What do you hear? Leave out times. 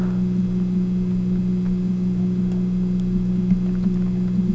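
Steady low electrical hum made of a few constant tones, with a few faint ticks.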